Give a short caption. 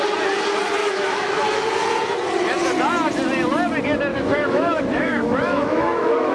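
A pack of dwarf race cars running their motorcycle engines hard around a dirt oval. Several engines are heard at once, their pitch rising and falling over and over as the cars lift for the turns and accelerate down the straights.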